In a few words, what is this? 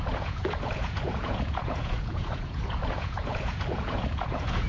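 footsteps in water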